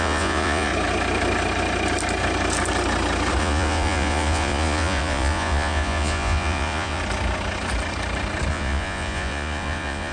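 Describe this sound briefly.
Volvo XC90 2.4 D5's five-cylinder turbodiesel idling steadily, heard from outside the car.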